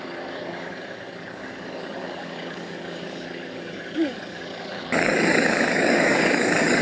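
A vehicle engine idling steadily, with a brief chirp about three and a half seconds in; then, from a sudden cut about four and a half seconds in, a helicopter's turbine and rotor noise, loud and steady as it hovers low.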